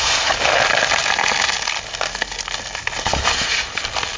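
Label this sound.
chalk crushing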